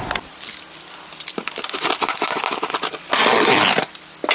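Packaging being handled: crinkling plastic and cardboard with scattered clicks and taps, and a longer rustle about three and a half seconds in.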